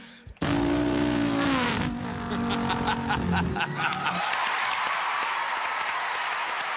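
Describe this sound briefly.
A man's vocal impression of a V8 car engine, revving and holding revs in several runs with falling pitch drops like gear changes and short breaks for breath.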